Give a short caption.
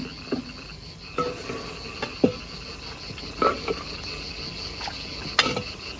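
Night-time chorus of crickets, a steady high trill.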